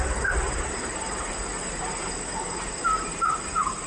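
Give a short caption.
Domestic turkeys calling: a quick run of five short yelps.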